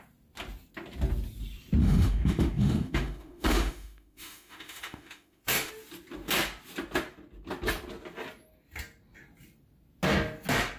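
A Dell OptiPlex 7040 tower case being handled on a hardwood floor and its sheet-metal side cover unlatched and pulled off: a loud thump about one and a half seconds in, then a run of sharp clicks and knocks, two of them close together near the end.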